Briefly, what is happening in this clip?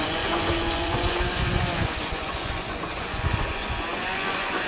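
Radio-controlled model sled's small electric motor whining, its pitch rising and falling several times as the throttle is worked.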